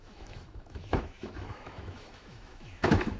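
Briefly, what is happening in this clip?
Cardboard fireworks packaging being handled.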